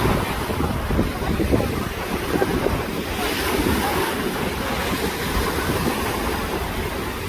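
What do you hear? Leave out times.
Sea waves washing in the shallows, with wind buffeting the microphone as a steady low rumble.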